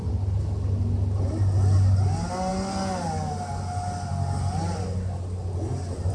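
Chainsaw cutting up a fallen pine tree: it rises in pitch about two seconds in and then runs at a wavering pitch under load for a few seconds, over a steady low hum.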